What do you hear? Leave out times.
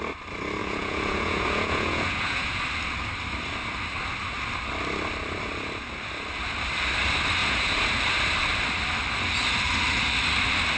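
Husaberg 450 FE single-cylinder four-stroke dirt bike riding a rocky gravel track, its engine running under the rush of wind on a helmet-mounted camera.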